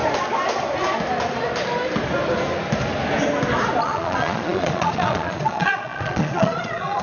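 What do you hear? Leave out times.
Basketball bouncing on a hardwood gym floor, with players' voices and shouts echoing in a large hall.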